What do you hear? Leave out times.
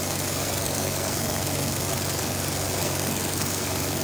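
Single-engine light airplane's piston engine and two-blade propeller running steadily at cruise power, heard from inside the cockpit, with an unchanging pitch.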